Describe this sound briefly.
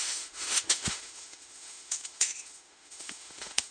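Silky Katanaboy 650 folding saw rasping through a log in two strong strokes.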